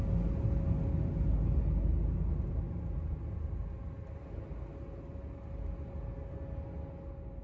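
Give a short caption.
Deep, steady rumble of a ferry heard from inside a passenger deck during a storm crossing.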